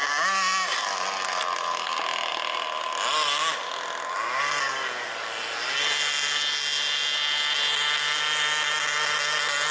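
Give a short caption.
26cc two-stroke petrol engine of a radio-controlled catamaran speedboat running at speed, with a buzzing, chainsaw-like sound.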